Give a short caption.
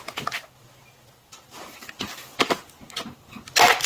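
Handling sounds of PVC conduit, LB fittings, primer and cement cans, and paper: scattered short scrapes, rustles and clicks.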